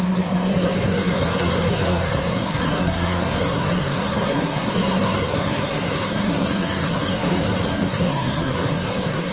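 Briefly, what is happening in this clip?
Kubota DC-105X tracked rice combine harvester's diesel engine and threshing machinery running steadily while it harvests, with a constant low drone that grows gradually fainter as the machine moves away.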